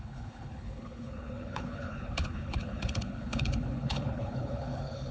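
Typing on a laptop keyboard: about ten sharp, irregular keystrokes, most of them bunched together one to four seconds in.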